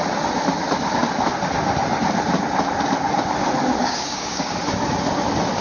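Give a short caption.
Class 313 electric multiple unit passing close by at speed.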